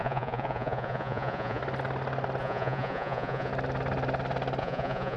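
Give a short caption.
Westland Sea King helicopter in flight, its twin turboshaft engines and main rotor giving a loud, steady sound with a constant low hum beneath.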